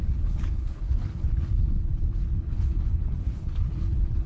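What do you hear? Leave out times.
Boeing 929 jetfoil running in on its foils: the steady rumble of its gas-turbine-driven water jets with a steady hum, mixed with wind buffeting the microphone.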